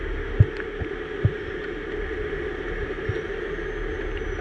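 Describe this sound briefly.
Heavy wrecker's diesel engine running steadily.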